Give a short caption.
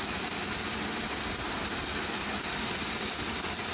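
Sliced onions, garlic, green chillies and freshly added chopped tomato sizzling steadily in hot oil in a nonstick frying pan.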